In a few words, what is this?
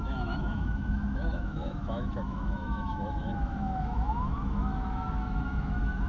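siren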